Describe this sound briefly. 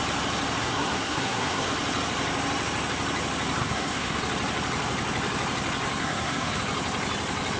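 Engine idling steadily, a constant even rumble with a fast regular pulse.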